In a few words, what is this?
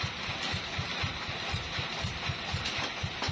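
engine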